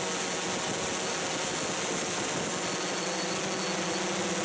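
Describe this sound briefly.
Electric motors and propellers of a homemade multirotor copter, heard close from the aircraft itself as a dense, steady buzz in flight.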